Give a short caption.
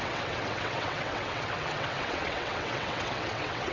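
Shallow creek running over a rocky bed, a steady rush of water breaking through small riffles.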